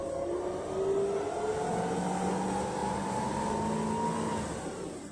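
PAZ 32054 bus's ZMZ-5234 V8 engine, running on LPG, accelerating through a gear with a steadily rising note, heard from inside the passenger cabin. The note drops away near the end as the engine lets off.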